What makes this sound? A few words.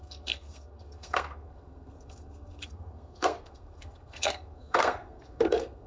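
power tool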